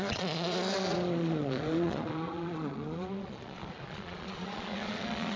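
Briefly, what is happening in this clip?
Rallycross race cars and a side-by-side buggy racing on a dirt track.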